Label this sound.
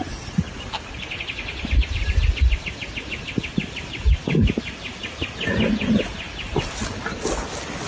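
animal call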